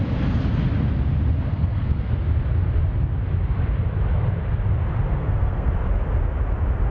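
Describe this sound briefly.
Boeing 737-800's CFM56-7B turbofan engines at takeoff thrust during the takeoff roll: a steady deep rumble with a high fan whine. It swells to its loudest.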